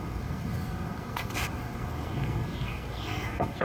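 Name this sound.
bird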